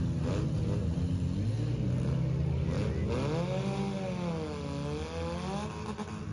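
Several four-cylinder demolition derby cars' engines revving, their pitch rising and falling as they push and ram. About halfway through, one engine revs up and down in long swings.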